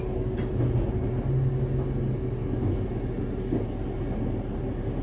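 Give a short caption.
RA2 diesel train running, heard from the driver's cab: a steady diesel drone with rail noise.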